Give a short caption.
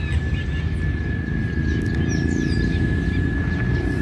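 Outdoor lakeside ambience.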